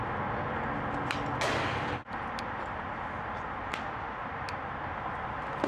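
Steady open-air hiss on a camcorder microphone at a baseball field, broken by a few short sharp pops and a brief dropout a little under halfway through. The loudest pop comes near the end, just after the pitcher's delivery: a fastball popping into the catcher's mitt.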